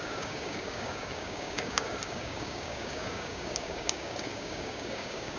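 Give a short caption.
Wood fire crackling with scattered sharp pops as it burns around a green bamboo cooking tube, over the steady rush of a rocky stream.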